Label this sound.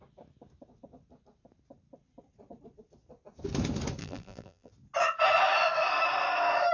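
chicken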